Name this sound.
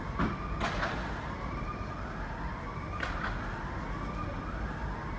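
siren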